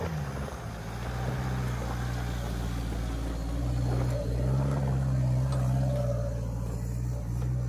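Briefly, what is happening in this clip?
4x4 pickup engine revving under load as it crawls up a steep dirt track, the engine note rising and falling with the throttle.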